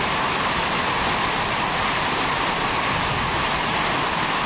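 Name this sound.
water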